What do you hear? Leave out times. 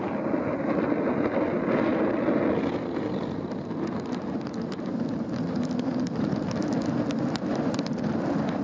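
Strong wind buffeting the microphone in gusts, crackling, over a steady rush of storm-driven water.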